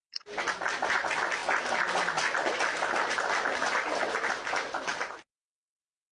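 A burst of applause-like crowd noise, about five seconds long, that starts and cuts off abruptly.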